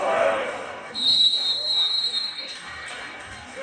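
A referee's whistle blown once, a steady high blast held for about a second and a half, after a moment of voices in the gym.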